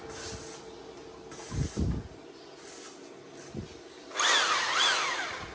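Electric hammer drill revving up and down twice near the end as its bit is put to a plaster-over-masonry wall to drill a hole. A few low thumps come before it.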